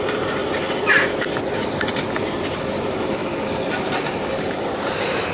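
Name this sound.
animal call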